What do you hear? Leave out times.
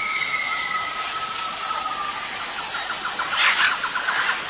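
Small birds chirping and calling outdoors: scattered short whistles, trills and rising chirps over a steady background hiss.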